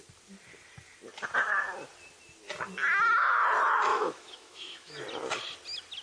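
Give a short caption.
Lion cubs calling to their mother and one another with soft 'ow' contact calls: a string of short separate calls.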